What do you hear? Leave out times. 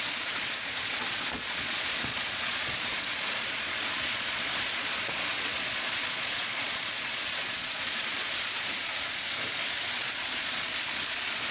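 Chicken and vegetables stir-frying in a frying pan: a steady high sizzle.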